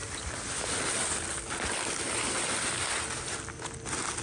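Footsteps and rustling in dry leaf litter, with scattered crunches and scrapes that swell and fade a few times.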